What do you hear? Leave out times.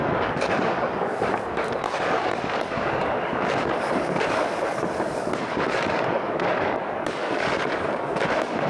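Many fireworks and firecrackers going off at once from all around: a continuous dense crackle of bangs, cracks and pops with no break.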